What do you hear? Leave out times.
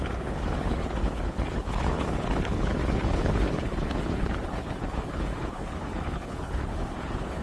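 Steady low wind rumble on the microphone over the road noise of a moving car.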